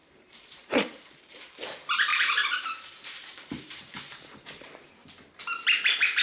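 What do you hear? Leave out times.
Squeaky dog toy squeaked in quick runs as small dogs chew and tug at it.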